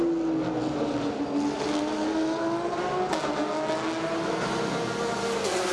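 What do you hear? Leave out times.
Race car engines passing at speed, their pitch rising and falling with throttle and gear changes, with more than one car heard at once at times.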